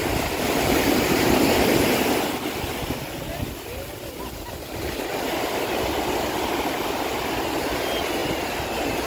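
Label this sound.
ocean waves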